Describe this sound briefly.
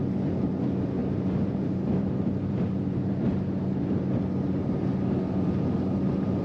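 Small boat's outboard motor running steadily at cruising speed, with wind buffeting the microphone.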